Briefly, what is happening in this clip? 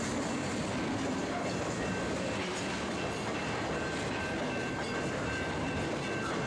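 Intermodal freight train of double-stack container and trailer spine cars rolling past close by: a steady, loud rumble and rattle of wheels over the rails.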